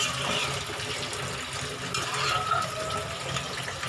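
Chicken roast gravy simmering in an aluminium pot on a gas stove, with a watery bubbling and one sharp clink about two seconds in.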